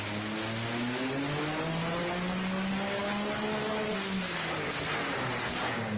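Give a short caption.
Turbocharged Subaru WRX race engine, built to about 1300 wheel horsepower on 36 psi of boost, running at full throttle on an all-wheel-drive chassis dyno. The revs climb in a first pull, drop away.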